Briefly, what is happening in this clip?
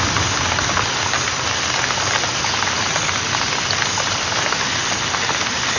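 Steady light rain patter with scattered small drips and ticks.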